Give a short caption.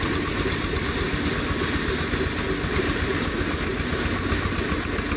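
Small diesel engine running steadily at working speed, driving a paddy threshing drum, with a dense, even knocking beat under a loud continuous machine noise.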